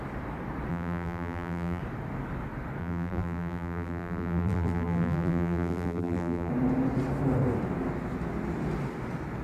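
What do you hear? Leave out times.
Steady outdoor traffic hum.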